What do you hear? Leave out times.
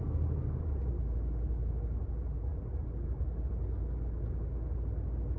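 Scania N94UD double-decker bus with a ZF Ecomat automatic gearbox running under way: a steady low engine drone with road rumble.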